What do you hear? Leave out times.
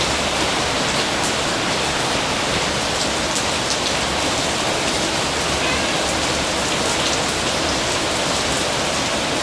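Steady rain falling on a surface, with scattered small drip-like ticks.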